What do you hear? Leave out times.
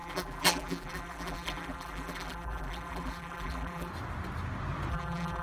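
A freshly cut turkey's death throes in a metal killing cone: irregular knocks, clatters and flapping as the bird kicks and beats against the cone and its board.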